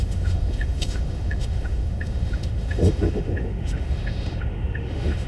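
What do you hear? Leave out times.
Inside a car.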